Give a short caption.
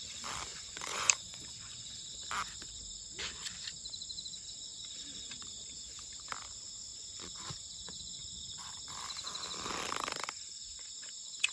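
Steady chorus of insects, crickets by the sound of it, chirping in a few high tones.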